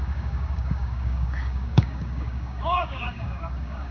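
A football kicked with one sharp thud about two seconds in, followed about a second later by a short shout from a player.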